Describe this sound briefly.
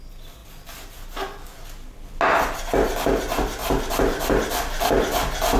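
Chef's knife chopping an onion on a wooden cutting board.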